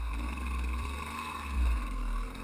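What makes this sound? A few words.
motorcycle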